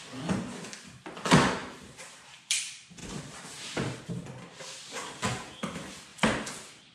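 A cardboard box being opened by hand: its top flaps are worked loose and pulled open, giving an irregular run of cardboard rustles, scrapes and knocks, the loudest about a second in.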